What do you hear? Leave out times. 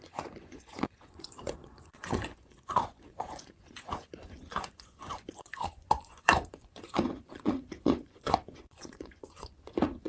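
Close-up mouth sounds of biting, crunching and wet chewing on a soft, crumbly, pasty substance: many quick irregular smacks and crackles.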